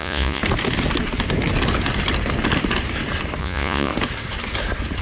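Mountain bike rattling and clattering over rough trail: a fast, irregular run of knocks from the wheels and frame over roots and stones, with a low rumble underneath.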